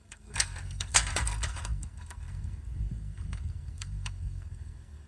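Low wind rumble on the microphone, with scattered clicks, scrapes and rustles of forks, knives and foil trays being handled during a meal, busiest a second or two in.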